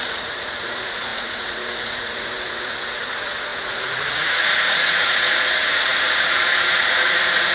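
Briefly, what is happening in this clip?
A radio-controlled rescue boat's motor whirring, with water hissing past the hull, heard from a camera mounted on the boat.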